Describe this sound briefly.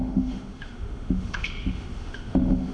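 Dry-erase marker writing on a whiteboard: a run of scratchy strokes.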